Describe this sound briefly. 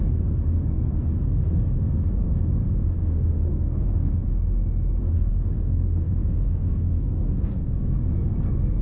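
Steady roar of an airliner's engines and rushing air heard inside the passenger cabin, with a few faint steady whining tones above it and two faint clicks.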